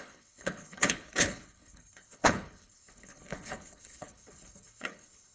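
Irregular knocks and thumps as a rooftop evaporative air cooler's housing is pushed and shifted into place on a Volkswagen Kombi's roof. The loudest thump comes near the middle.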